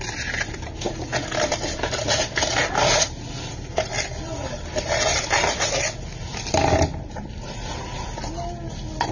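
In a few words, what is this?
clinking objects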